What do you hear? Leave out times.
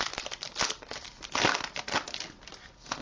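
A trading-card pack wrapper being torn open and crinkled by hand.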